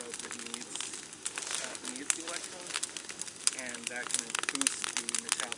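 Wood fire blazing in an open metal cone kiln, crackling with many sharp, irregular snaps and pops as it burns wood down to charcoal.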